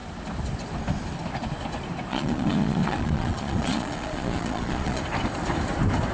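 Small narrow-gauge steam locomotive, a Bagnall 2-4-0 tank engine, moving slowly along the track. Its uneven low exhaust beats are broken by a few sharp wheel-on-rail clicks.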